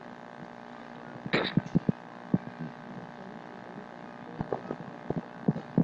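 Steady electrical mains hum from the microphone and sound system, with a brief murmur of a voice about one and a half seconds in and scattered soft clicks and knocks.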